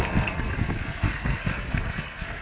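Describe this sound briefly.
Water sloshing and trickling, with a couple of sharp clicks later on.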